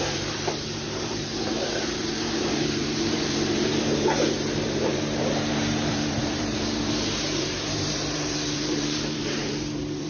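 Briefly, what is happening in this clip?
Pressure washer jet hissing steadily as it sprays water against a van's side panels, over a steady machine hum.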